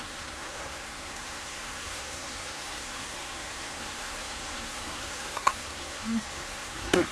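Steady, even hiss of outdoor forest background noise. About five and a half seconds in there is a single sharp click, and near the end a short falling vocal sound.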